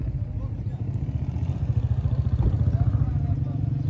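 An engine running at idle: a steady low rumble made of fast, even pulses, with faint voices in the background.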